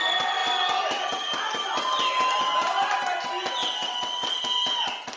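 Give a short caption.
Shouting voices from players and spectators at a rugby match, with drawn-out high calls.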